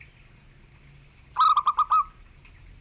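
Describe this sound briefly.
Zebra dove (perkutut) cooing.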